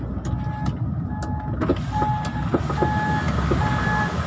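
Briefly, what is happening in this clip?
MAN TGS truck's diesel engine running at low revs while reversing, heard from inside the cab.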